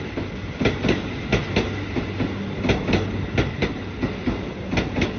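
Toei Asakusa Line 5500 series electric train pulling out of the station. Its wheels click over the rail joints in quick pairs every couple of seconds over a steady low hum.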